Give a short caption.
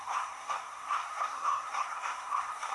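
Sound decoder in an OO gauge model of a Gresley P2 steam locomotive playing rhythmic steam chuffs as the model pulls a train of wagons.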